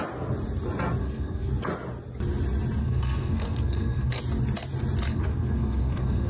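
Kitchen scissors snipping and cracking through the shell of a cooked king crab leg: about ten sharp snips at uneven intervals, over a steady low rumble.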